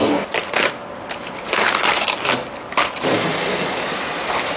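Plastic cling film crinkling as it is pulled off a head of cabbage, and crisp snaps of cabbage leaves being torn off, in several short bursts. A steady hiss follows from about three seconds in.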